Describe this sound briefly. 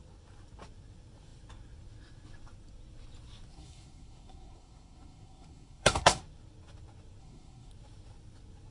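Bottom cover of a Dell Latitude 5520 laptop being pulled off by hand: sharp snaps as its retaining clips let go.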